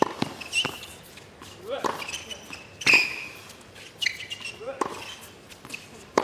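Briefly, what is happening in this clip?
Tennis rally on a hard court.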